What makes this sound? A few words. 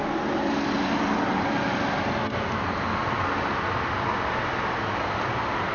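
traffic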